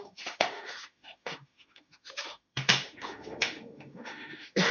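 Hands opening a small cardboard pack box and handling a trading card in a hard plastic holder: irregular rustling, scraping and sharp clicks, the loudest scrape near the end.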